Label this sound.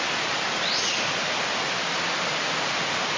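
bird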